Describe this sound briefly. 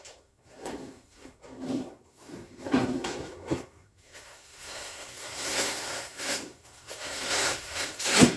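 Cardboard shipping box being opened and unpacked by hand.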